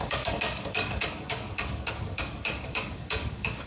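Metal lathe handle being cranked by hand, giving a series of sharp metallic clicks, about four or five a second and slightly uneven.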